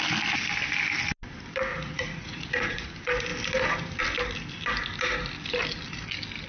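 Oil sizzling in a frying pan with a tempering of mustard seeds, dried red chillies and curry leaves. It cuts off about one and a half seconds in. Then a spoon stirs curry in a metal cooker, knocking against the pot about twice a second with a light metallic ring.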